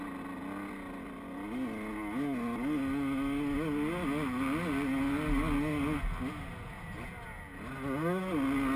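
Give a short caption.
Honda CR125 two-stroke single-cylinder motocross engine being ridden hard: its pitch climbs and drops again and again as the rider accelerates, shifts and backs off.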